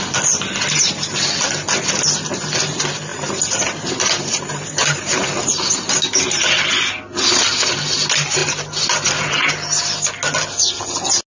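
A pug pawing and batting at a toilet-paper roll on its wall holder: a fast, irregular clatter of claws scratching and the roll and holder rattling. It cuts off suddenly near the end.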